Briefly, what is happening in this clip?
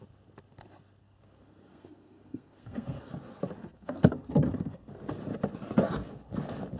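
Cardboard kit box being handled and its lid worked off the base: scattered clicks, knocks and scrapes.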